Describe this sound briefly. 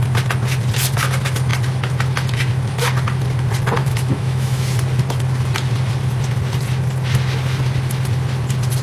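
Hands crumbling, squeezing and pressing damp soap shavings mixed with oatmeal on a tabletop into a bar: scattered soft scratchy rustles and small clicks, over a steady low hum.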